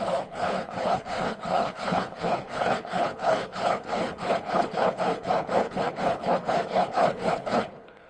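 Steel chisel bevel, set in a honing guide, rubbed back and forth on a coarse abrasive sheet in quick, even scraping strokes of about three a second: the first, heavy-grit stage of sharpening, grinding the bevel at about 27 to 28 degrees. The strokes stop suddenly about seven and a half seconds in.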